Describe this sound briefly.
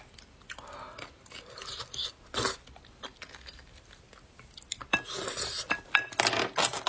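Close-up eating sounds: a metal spoon scraping and clinking inside cut marrow bones, with wet chewing of the marrow.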